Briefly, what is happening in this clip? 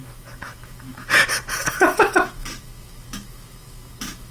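A man laughing: a breathy burst.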